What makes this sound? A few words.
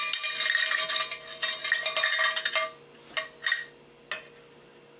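mixing bowl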